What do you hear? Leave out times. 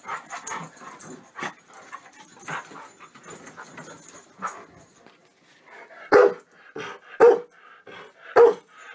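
Dogs play-barking while wrestling on a bed.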